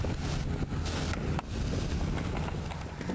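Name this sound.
skateboard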